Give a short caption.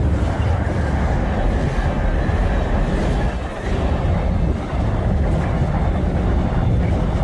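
Container wagons of a Class 66-hauled freight train running past at speed: a loud rumble with a regular knocking of wheels over the rail joints.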